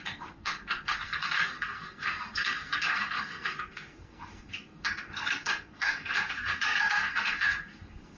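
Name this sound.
Allen wrench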